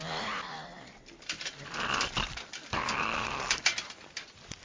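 Zombie growling: three guttural, rough growls about a second apart, with a few light clicks between them.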